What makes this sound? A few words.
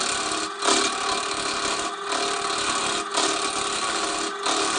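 wood lathe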